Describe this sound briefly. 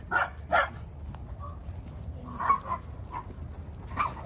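Dogs barking in short sharp barks.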